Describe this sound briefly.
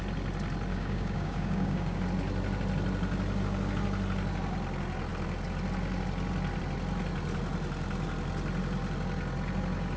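Tractor engine running steadily, a low continuous hum heard from the seat of the front-loader tractor.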